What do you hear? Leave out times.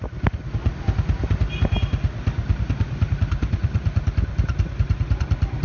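Honda Future Neo GT 125's single-cylinder four-stroke engine idling with a steady, even beat, a smooth idle that shows the engine in good health.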